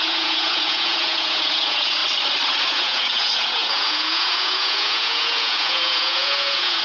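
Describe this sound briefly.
Inside a Volvo single-deck bus with a Wright body on the move.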